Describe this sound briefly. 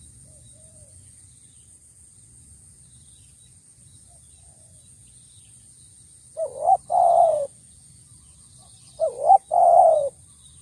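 Spotted dove cooing.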